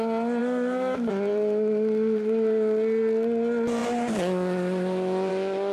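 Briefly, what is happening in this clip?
Rally cars driving hard one after another on a wet tarmac stage, their engines revving high and dropping back again and again through gear changes and lifts, with the hiss of tyres on the soaked road.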